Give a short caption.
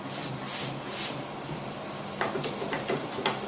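A sponge rubbing and scrubbing over a microwave oven's metal casing, wiping off degreaser and grease. It comes in short irregular bouts, with a few knocks as the sponge and hand bump the casing.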